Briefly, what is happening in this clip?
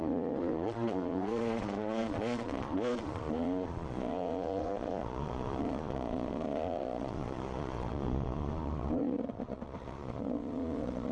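Enduro motorcycle engine revving hard and easing off again and again as the bike is ridden through mud and ruts, with the throttle briefly shut a few times.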